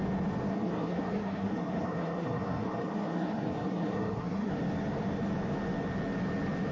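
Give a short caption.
Steady, loud helicopter turbine and rotor noise heard from inside the cabin, with a constant high whine running through it.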